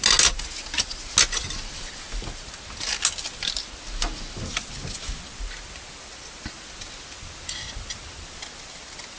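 Steel scissors cutting paper: a series of crisp snips, the loudest few in the first three or four seconds, then fainter cutting.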